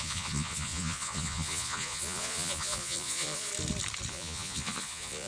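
Water running and trickling into a plastic tub of muddy concentrate wash, with low rumbling pulses and faint voices under it.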